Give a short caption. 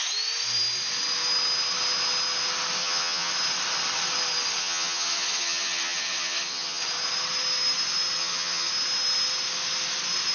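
Festool Domino joiner running together with its Festool dust extractor while cutting mortises in maple drawer parts: a loud, steady whine over a rushing suction noise.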